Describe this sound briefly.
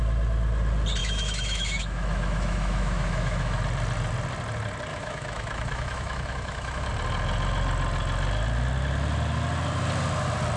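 1982 Ford 9000 service truck's engine running as the truck drives slowly, its pitch rising and falling as it speeds up and slows.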